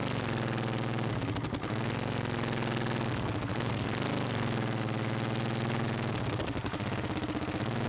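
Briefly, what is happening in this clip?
Motorcycle engine heard from a camera mounted on the bike, running at road speed, its revs rising and falling again and again through the bends.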